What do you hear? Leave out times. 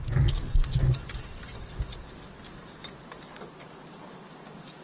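Rustling, clicks and knocks of a wiring loom being handled and fed through an engine bay past the belts.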